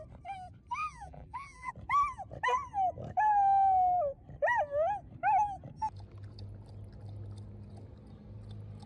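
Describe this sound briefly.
An intact male corgi howling and whining.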